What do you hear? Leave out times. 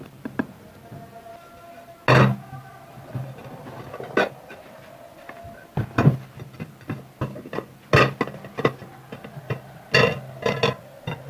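Scattered knocks, clinks and scrapes of a metal pot and ceramic dishes as semolina helva is packed into a bowl and turned out onto a plate.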